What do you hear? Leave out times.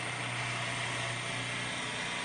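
Automatic wood lathe running with a steady motor hum.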